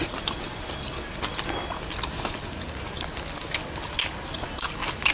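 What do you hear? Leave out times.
A man eating.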